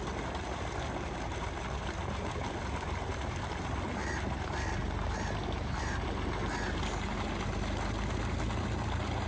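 Water pouring from a pipe and splashing steadily into a pond. Near the middle an animal gives a run of about six short, faint calls, and a low rumble grows louder toward the end.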